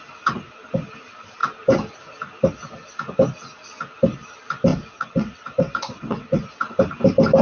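Dry-erase marker drawing on a whiteboard: short squeaks and taps about every half second, crowding into a quick flurry near the end as small dots are dabbed on.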